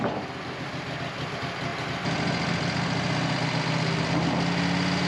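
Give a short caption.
Wood-Mizer LT15 portable band sawmill running, its engine drone steady as the band blade saws through a hard maple log.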